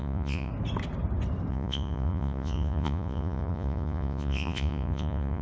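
Tennis rally on a hard court: a ball struck back and forth with rackets, heard as several sharp pops, mixed with short high squeaks from the players' shoes.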